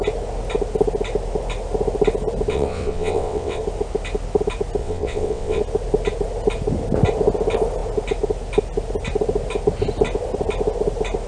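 Rapid, evenly spaced ticking, about three ticks a second, over a low pulsing hum: a camera's autofocus motor hunting for focus. One soft thump comes about two thirds of the way through.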